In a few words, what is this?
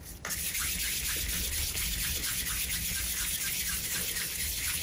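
dough rolling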